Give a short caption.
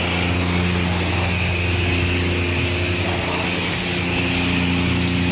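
Self-serve car wash high-pressure wand spraying, over the steady hum of the wash pump; the hum shifts pitch slightly a couple of times.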